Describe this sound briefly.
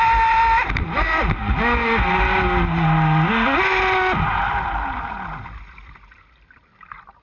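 Pro Boat Voracity RC speedboat's brushless electric motor whining at full speed over the rush of spray.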